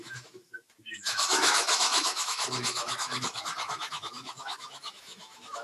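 Peeled malanga root being grated on a metal box grater: fast, even rasping strokes, pausing briefly about half a second in and loudest just after they resume.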